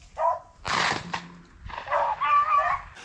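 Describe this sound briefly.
A pack of rabbit dogs barking and baying as they run a rabbit.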